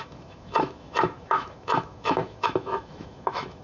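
Kitchen knife chopping fresh cilantro on a wooden cutting board: sharp, unevenly spaced knocks of the blade hitting the board, about three a second.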